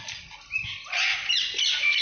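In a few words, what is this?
bird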